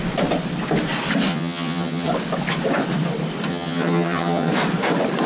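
Light, irregular ticking and clicking from a conventional fishing reel being cranked as a hooked fluke is reeled up to the boat.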